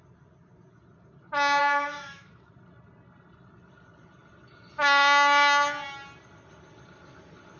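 Class 742 diesel locomotive's horn sounding two steady single-pitched blasts, a short one and then a longer one a few seconds later, as the train approaches the level crossing. The locomotive's engine is faintly heard underneath, growing slightly louder near the end.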